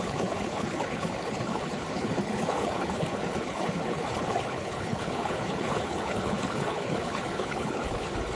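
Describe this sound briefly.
Shallow mountain stream rushing over rocks in small rapids: a steady wash of water.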